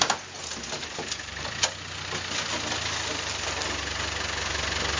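Land Rover Discovery 1's Tdi four-cylinder turbodiesel engine idling steadily, with a few sharp knocks near the start and another about two seconds in.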